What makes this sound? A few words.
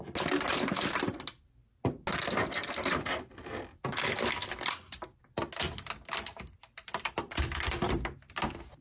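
plastic packaging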